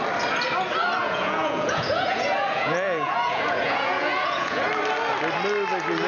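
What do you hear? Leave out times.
Basketball game sound on an indoor hardwood court: a ball bouncing amid many overlapping voices of players and spectators calling out.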